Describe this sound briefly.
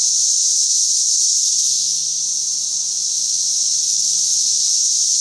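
Dense chorus of periodical cicadas.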